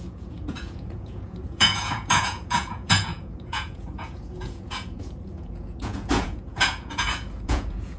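Cat lapping at a raised ceramic water bowl. Its tongue and teeth knock on the ceramic in two runs of sharp clicks, each a few in quick succession, with softer lapping ticks between them.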